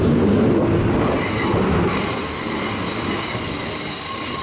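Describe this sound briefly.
A Northern Ireland Railways CAF 3000 class diesel multiple unit running into the platform and slowing to a stop.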